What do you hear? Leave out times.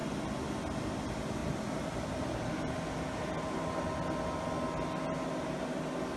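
Fanuc Robodrill T21iDL CNC drilling and milling centre running under power: a steady mechanical hum with several constant tones.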